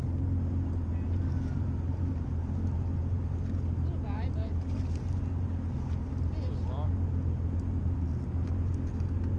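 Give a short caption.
Boat engine running with a steady low hum, under water and wind noise.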